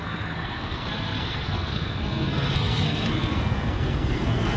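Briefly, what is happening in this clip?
Jet engines of a landing Boeing 777 twin-engine airliner, a loud, steady rumble on approach and rollout.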